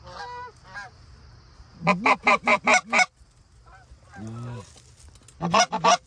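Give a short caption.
Canada goose honking.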